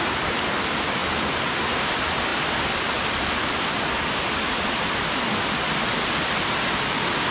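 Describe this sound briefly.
Steady rushing of falling water from Twin Falls and a small stream spilling over mossy rocks: an even, unbroken wash of water noise.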